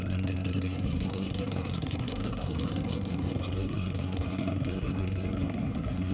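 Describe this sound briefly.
Several motorcycle engines idling steadily together.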